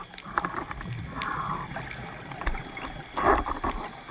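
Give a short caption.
Scuba diver breathing through a regulator underwater.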